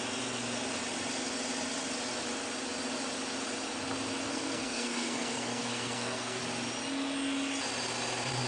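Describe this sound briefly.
Table saw running and ripping a walnut board lengthwise: a steady, loud motor-and-blade cutting noise.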